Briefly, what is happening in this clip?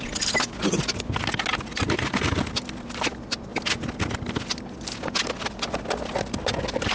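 Irregular plastic clicks and knocks as a Lexus side mirror's glass and plastic backing are handled and fitted back onto the mirror housing, with one sharper click late on.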